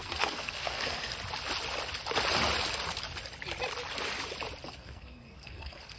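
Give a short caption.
A dense swarm of orange-tailed carp in a feeding frenzy, thrashing and splashing at the water's surface as food lands among them.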